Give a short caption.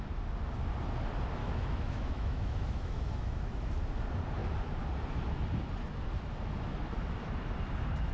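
City street traffic noise heard from a moving bicycle.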